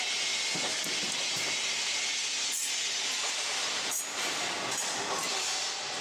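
Steady factory machinery noise with scattered metal clanks and clicks as steel rods are handled on a steel jig.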